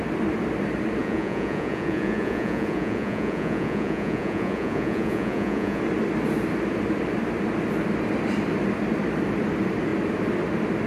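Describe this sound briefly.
R188 subway train rolling slowly along the platform and coming to a stop, a steady rumble of wheels and motors.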